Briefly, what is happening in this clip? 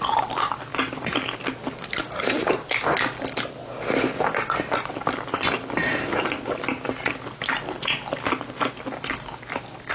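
Close-miked chewing of tteokbokki rice cakes and fish cakes in spicy sauce: quick, wet mouth clicks and smacks repeating steadily.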